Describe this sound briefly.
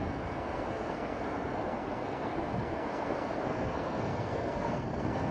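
A diesel locomotive hauling Ganz Mavag electric multiple-unit cars passes along the line.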